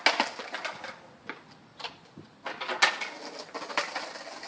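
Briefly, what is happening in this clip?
Skateboard wheels rolling on street pavement, with several sharp clacks of the wooden deck hitting the ground.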